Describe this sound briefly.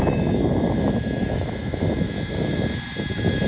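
Radio-controlled 1:6 scale Vario Bo 105 model helicopter in flight: a steady high whine from its drive and rotors over a rushing, fluttering noise.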